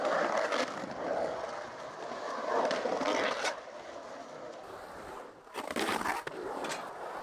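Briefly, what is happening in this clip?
Skateboard wheels rolling over a concrete bowl, the sound swelling and fading as the rider carves up and down the walls, with truck grinds scraping along the coping. Several sharp clacks of the board hitting the concrete cut through.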